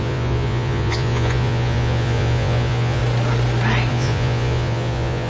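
Steady rushing hiss of a lampworking torch flame melting glass rods, with a constant low hum underneath.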